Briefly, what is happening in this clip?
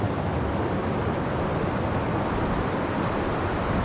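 Rushing mountain trout creek.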